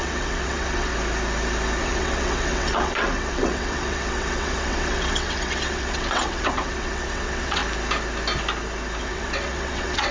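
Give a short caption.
Heavy diesel engine idling steadily, with scattered sharp metal clanks and knocks from work on the low-loader trailer.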